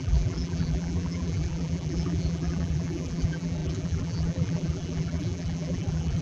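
Steady low rumble of a fully loaded semi-truck cruising at highway speed: engine and road noise.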